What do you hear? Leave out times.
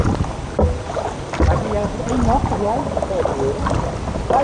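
Kayak paddle strokes in calm water: uneven splashing and dripping as the blades dip and lift.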